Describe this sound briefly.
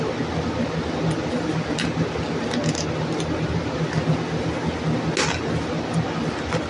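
Small clicks and crinkles of duct tape being wrapped and pressed around rock-filled plastic Easter eggs.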